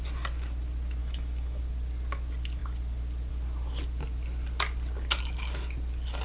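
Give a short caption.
A person chewing a mouthful of crunchy Reese's Puffs cereal, close to the microphone, with scattered crunches and a few sharper clicks over a steady low hum.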